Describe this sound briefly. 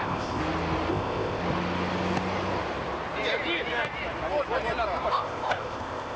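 Players' shouts and calls on a football pitch during play, over a steady low hum.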